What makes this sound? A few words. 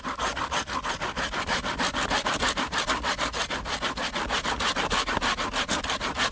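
hand saw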